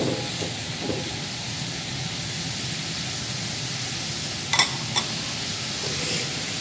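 Strips of chayote and chili sizzling steadily in hot oil in a wok as they are stir-fried, with two sharp clicks about five seconds in.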